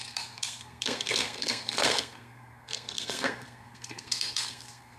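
Felt-tip markers scribbling on paper, colouring in a printed sheet in quick back-and-forth strokes that come in several scratchy bursts, loudest around one and a half seconds in, with small clicks from handling the markers.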